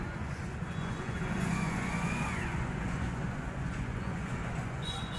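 Steady low rumble of vehicles running in the background, with a short rising-and-falling tone about one and a half seconds in and a brief high tone near the end.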